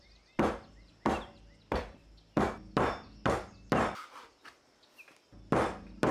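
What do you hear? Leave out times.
A flat wooden paddle beating a pile of cold butter cubes flat on a floured wooden board.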